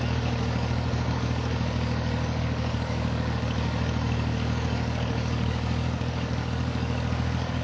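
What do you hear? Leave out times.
Single-cylinder diesel engine of a xe cày farm truck running steadily at an even pitch.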